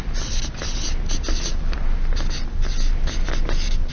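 Felt-tip marker writing on flip-chart paper: a quick run of short scratchy strokes as words are written, over a low steady hum.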